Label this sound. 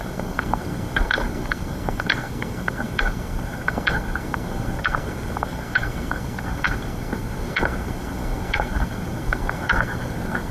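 ski poles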